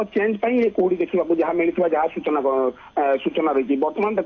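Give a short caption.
Speech only: a man talking continuously over a telephone line, his voice narrow and thin.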